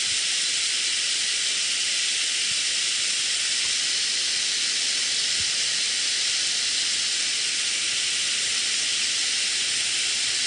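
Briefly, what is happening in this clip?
River water rushing steadily over a small weir and between rocks, a constant hiss.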